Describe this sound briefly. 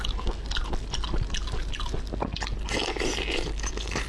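Close-miked eating of raw marinated shrimp: shells crackling as they are peeled by hand, with biting and wet chewing. Dense small clicks throughout.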